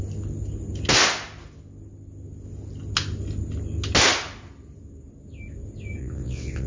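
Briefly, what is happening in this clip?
Toy cap-gun revolver firing plastic ring caps.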